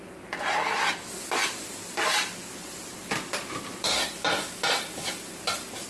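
Minced garlic and ginger dropping into hot oil in a wok with a short sizzle, then a spatula scraping and clacking against the wok in a run of quick, sharp strokes as they are stir-fried.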